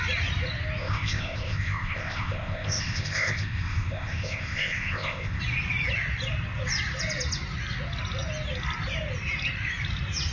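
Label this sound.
dove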